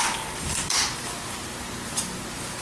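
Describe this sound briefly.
Sharp clicks from small plastic sample containers being handled.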